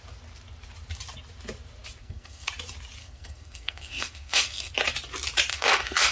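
Foil wrapper of a Pokémon booster pack crinkling and being torn open by hand. There is light handling at first, then a run of sharp crackles and rips in the second half.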